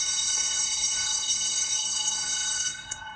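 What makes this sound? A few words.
school bell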